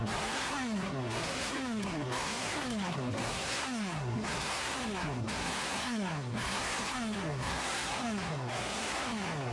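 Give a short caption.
Classic MV Agusta multi-cylinder four-stroke racing engine revved over and over with no load on its paddock stand.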